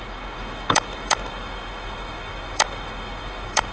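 Computer mouse button clicking: single sharp clicks at uneven intervals, about six in all, two of them close together about half a second in.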